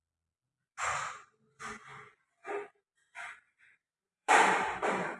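Metal parts of a folding stainless-steel telescopic fence rattling and scraping as they are handled, in short irregular bursts, the loudest and longest near the end.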